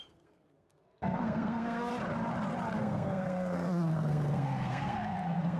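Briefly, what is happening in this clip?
Racing prototype engines at full throttle. The first car passes close.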